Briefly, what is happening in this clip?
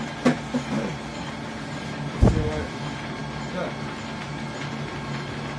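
Coal-dust pellet press running with a steady machine hum. A few brief louder sounds break in near the two-thirds mark, among them a short low thump.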